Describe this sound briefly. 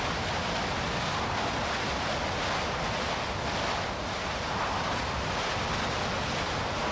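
Steady, loud rushing noise of lava fountaining and spattering from a Kīlauea eruptive fissure, as gas and molten rock jet out of the vent.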